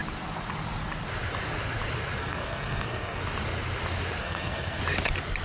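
A spinning reel, patched with a pin and braid after breaking, cranked steadily through a retrieve: a low, even whir. A sharp click comes about five seconds in, with a smaller tick just after.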